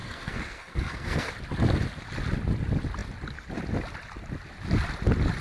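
Wind buffeting the microphone in irregular gusts, the strongest about two seconds in and again near the end, over the wash of the sea.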